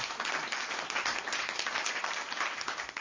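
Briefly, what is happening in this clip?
Audience applauding.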